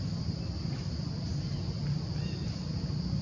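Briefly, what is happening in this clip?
Steady high-pitched insect drone from the surrounding forest over a low steady hum.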